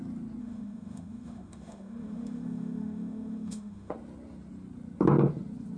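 Air rifle parts and tools being handled during disassembly: a couple of light metal clicks, then a single loud knock about four and a half seconds in as a part is set down or bumped on the table, over a steady low hum.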